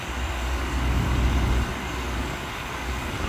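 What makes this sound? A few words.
wind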